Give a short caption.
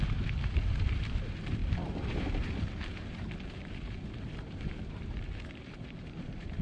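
Strong wind blowing across the microphone.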